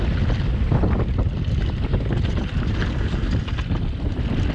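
Wind buffeting a GoPro action camera's microphone while riding a mountain bike downhill, with the steady rumble of the tyres and a scatter of short rattles and clicks as the bike rolls over rough trail.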